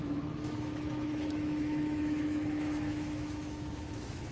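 Metal shopping cart rolling over parking-lot asphalt: a continuous low rattle from its wheels, with a steady hum through most of it that fades out near the end.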